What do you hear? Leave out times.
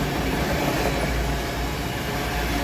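Freight train of autorack cars rolling past close by: a steady rumble and clatter of steel wheels on the rails.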